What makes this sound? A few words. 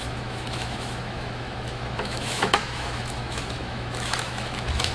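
paper rustling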